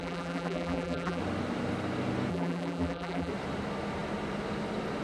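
Steady low engine hum and rumble heard inside a moving airport shuttle bus.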